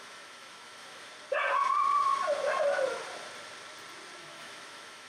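A dog giving two drawn-out yelping barks about a second in, the second falling in pitch.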